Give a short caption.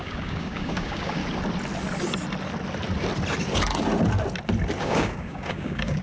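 Finn dinghy sailing in light wind.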